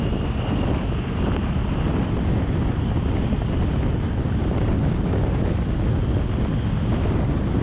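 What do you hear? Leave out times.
Steady wind noise buffeting the microphone over a continuous low rumble. A faint high whine comes and goes above it.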